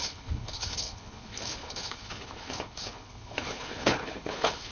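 Light clicks, scrapes and handling noises of small plastic parts as a ball-joint and clip control linkage is fitted to a foam RC plane, with a low thump about half a second in and sharper clicks about four seconds in. A steady low hum runs underneath.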